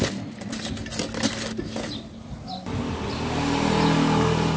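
A motor vehicle engine comes in loud and steady about three seconds in, after a few seconds of scattered knocks and clatter.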